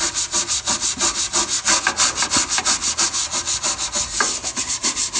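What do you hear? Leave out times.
A scrub brush rubbing rapidly back and forth over the wet, soapy roof of a dirty bird feeder, cleaning off mould and grime.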